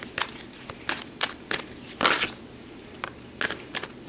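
A deck of tarot cards being handled: a string of short clicks and slaps as cards are split, pulled from the deck and laid on a cloth-covered table, with one louder slap a little past halfway.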